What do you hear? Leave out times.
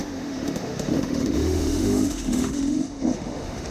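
Enduro motorcycle engine under way off-road, its revs rising and falling as the throttle is opened and closed.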